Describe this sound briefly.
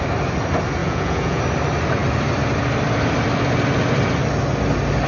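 Caterpillar D9T bulldozer's diesel engine working steadily under load as the dozer pushes soil, a continuous low drone over a rough noise haze.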